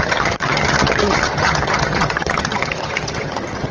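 Audience and panelists applauding, a dense patter of hand claps that is strongest in the first couple of seconds and thins out toward the end.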